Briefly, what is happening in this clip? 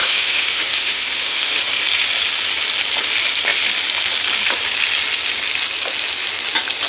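Coated chicken pieces deep-frying in hot oil: a steady sizzle, with a few faint clicks scattered through it.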